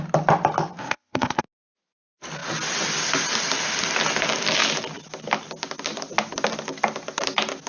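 Vinegar and bicarb reacting in a plastic bottle stoppered with plasticine. After clicks as the stopper is pressed on, the gas pressure drives a jet of liquid out through the hole in the plasticine with a steady spraying hiss from about two seconds in, lasting about two and a half seconds, then fizzing with many small crackles.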